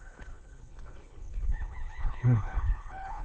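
A rooster crowing once, a drawn-out wavering call starting about halfway through.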